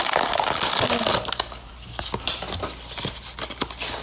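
Foil Pokémon booster-pack wrapper being torn open and crinkling, loud for about the first second and a half. After that come fainter light rustles and clicks as the cards are slid out and handled.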